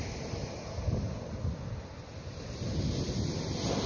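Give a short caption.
Small sea waves breaking and washing up a sandy, pebble-strewn beach.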